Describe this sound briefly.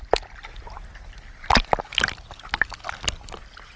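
Sea water sloshing and splashing against a camera at the waterline, with irregular sharp knocks and a few spells of bubbling.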